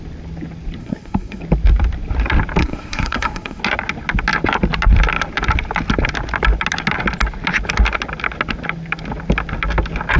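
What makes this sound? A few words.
underwater clicking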